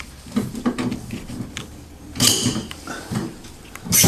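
Steel legs of a Mainstays 40-inch fold-in-half table being handled and set: a few light clicks and one sharp clack about two and a half seconds in, as a leg snaps into its locked position.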